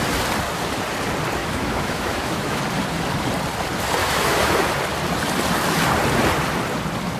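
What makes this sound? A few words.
waves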